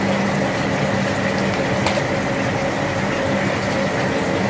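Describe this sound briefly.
Steady hum of a water pump with water running and trickling, as from a fish tank's filtration.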